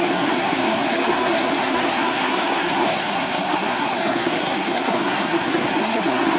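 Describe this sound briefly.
Scania R580 truck's V8 diesel engine running steadily while pulling a heavy excavator load.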